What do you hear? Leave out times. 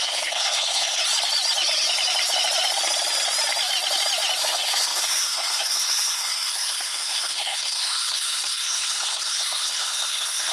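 Vitamix 5200 blender motor running at high speed, grinding cashews into nut butter in its plastic container while the tamper is worked in. The audio is sped up fourfold, so the motor sounds high and buzzing.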